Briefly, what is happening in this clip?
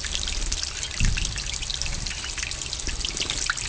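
Small birds bathing in a shallow pool, European goldfinches in moult.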